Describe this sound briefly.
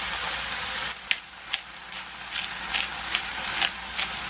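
Cabbage, onion and chicken-breast sundae sizzling in a nonstick frying pan as they are stir-fried with a spatula, with scattered taps and scrapes of the spatula against the pan.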